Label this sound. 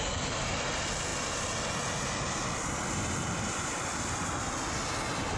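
wind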